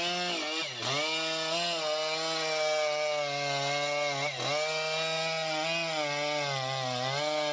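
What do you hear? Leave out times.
Stihl MS 881 two-stroke chainsaw cutting through a teak log.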